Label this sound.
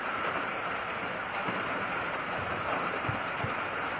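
rain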